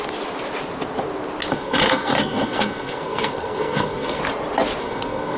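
A few sharp clicks and light knocks, the loudest about one and a half seconds in, from hands handling the scooter's rear wheel and spacers while fitting it. Behind them, the faint steady buzz of a flying insect.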